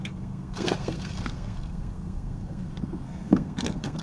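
Water splashing and dripping as a small sheepshead is swung up out of the water on the line, with a cluster of splashes about half a second in and a single sharp knock about three-quarters of the way through, over a low steady rumble of wind and water.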